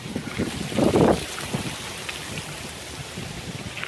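Wind blowing across the microphone, an uneven low rumble with a stronger gust about a second in.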